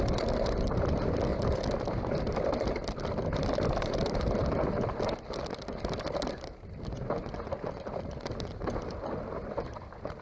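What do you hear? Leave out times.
A mountain bike rattling and knocking as it rides fast down a bumpy dry dirt trail, its tyres rolling on loose soil, with wind buffeting the microphone.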